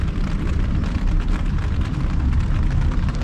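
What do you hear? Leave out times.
Steady outdoor ambience: an even hiss of light rain on wet ground over a low wind rumble on the microphone.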